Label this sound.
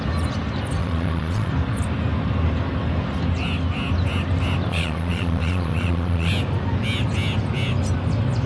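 crow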